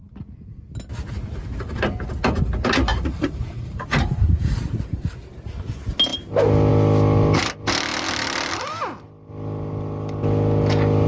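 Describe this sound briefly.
Pneumatic impact wrench running in three bursts as it takes off the rear shock absorber bolts.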